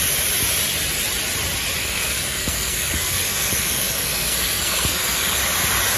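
Heavy rain falling steadily onto flooded road and water, an even hiss with a low rumble underneath.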